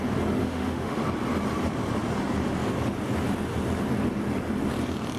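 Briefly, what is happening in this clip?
Engines of several small stock-style race cars running together on an indoor arena track, a loud, steady engine noise with no pauses.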